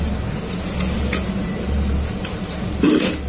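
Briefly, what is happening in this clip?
A few light metallic clinks and knocks, about five, from a steel square being shifted and set against square hollow steel tubes.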